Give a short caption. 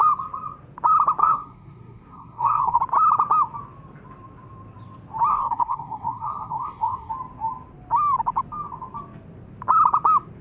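Zebra dove cooing: repeated phrases of quick, stuttering coos, some short and some long and rolling, coming again and again with brief gaps.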